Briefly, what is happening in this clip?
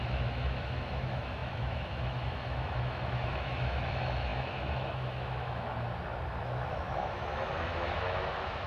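Airliner's engines running loud and steady.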